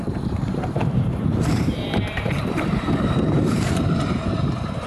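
Stunt scooter wheels rolling over concrete skatepark ramps: a steady low rumble with a few short clacks.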